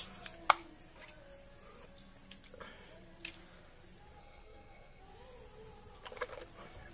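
Steady high-pitched chorus of insects, with a sharp knock about half a second in.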